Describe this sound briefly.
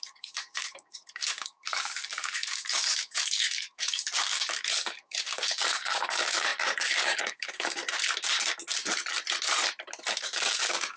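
Foil trading-card pack wrapper being torn open and crinkled by hand: a dense, irregular run of crackling and rustling with brief pauses.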